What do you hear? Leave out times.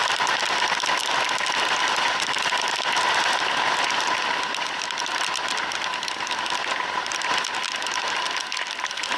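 Riding noise from a camera on a Suzuki Address 110 scooter moving through traffic in wind and rain: a steady rush of wind and spray over the microphone with constant fine crackling, and a thin steady whine over it.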